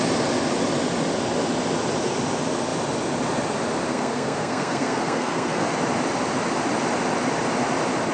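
Hot-air balloon's propane burner firing in one long blast of about nine seconds: a loud, steady rushing noise that starts abruptly just after the beginning and cuts off sharply near the end.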